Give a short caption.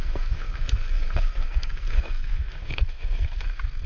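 Mountain bike descending a rough dirt and rock singletrack: a steady low rumble of tyres and wind on the microphone, with frequent clicks and rattles from the bike over bumps.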